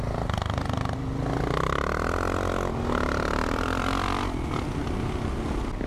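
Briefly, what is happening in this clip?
Adventure motorcycle being ridden on a dirt trail.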